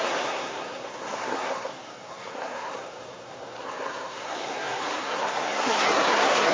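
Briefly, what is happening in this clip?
Ocean surf.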